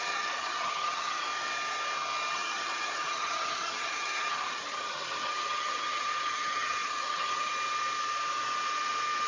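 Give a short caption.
Handleless hair dryer running steadily, a rush of air with a constant high whine from its motor, blowing acrylic paint across a canvas.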